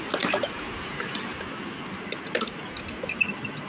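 A few faint clicks of a computer's keys and mouse being operated, in two small clusters: one just after the start and one about two and a half seconds in, over low room tone.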